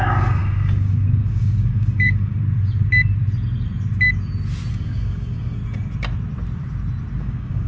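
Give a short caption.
Meter test leads clicking against the terminals of an air-conditioner condenser's start and run capacitors during a capacitance check, over a steady low hum.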